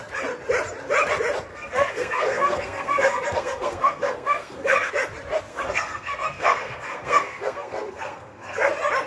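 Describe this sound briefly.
Dogs barking and yipping, short calls following one another without a break.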